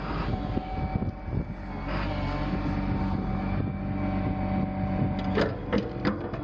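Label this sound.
diesel engine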